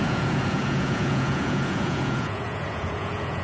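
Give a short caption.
KC-135 Stratotanker's CFM F108 turbofan engines running: dense steady engine noise with a high turbine whine. The sound changes abruptly several times.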